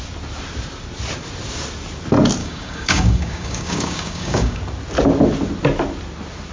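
A few footsteps and scuffs on a debris-strewn carpet, heard as a handful of short, soft knocks over a faint steady background.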